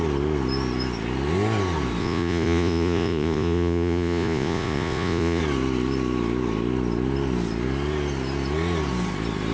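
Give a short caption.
Sport motorcycle engine running at low revs.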